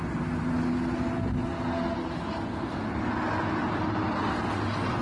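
Steady street traffic noise from passing cars, with a continuous low rumble.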